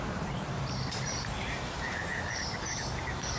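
Outdoor ambience: a string of short, high bird chirps over a steady low hum, with a couple of sharp clicks a little over half a second in.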